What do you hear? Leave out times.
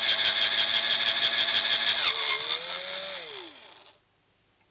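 Power drill working in the exhaust bolt holes of an HPI Baja engine's cylinder head, opening up the cross-threaded holes to take 6 mm bolts. Two short bursts come first.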